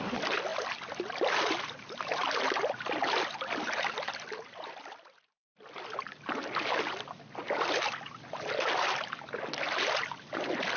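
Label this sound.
water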